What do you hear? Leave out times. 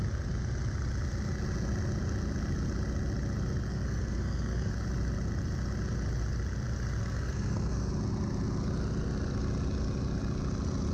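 Boeing Stearman biplane's radial engine and propeller running steadily in flight, heard from the open cockpit with wind rushing past. The level holds even and unbroken.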